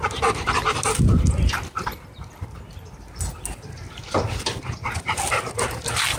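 Dogs panting, with scattered scuffs and rustles of their movement.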